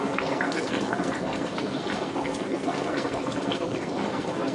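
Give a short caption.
A large pan of cassava leaf soup boiling hard, with steady bubbling and many small pops as the liquid is cooked down to boil off its water.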